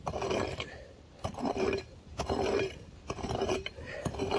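A short-handled prospecting pick chopping and scraping into hard, stony clay soil, about one stroke a second, each with a gritty metallic clink and scrape.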